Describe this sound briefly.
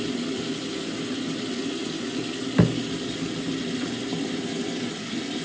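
Bathroom sink faucet running steadily into the basin while a face is washed under it.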